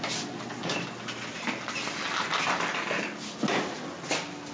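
Footsteps and small knocks in a small, bare room, with one sharp knock a little past halfway and a lighter one just after.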